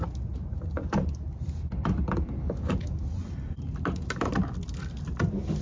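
Plastic push-pin retainers being pried out of a plastic engine underguard with a flathead screwdriver: a string of sharp, irregular clicks and snaps of plastic and metal.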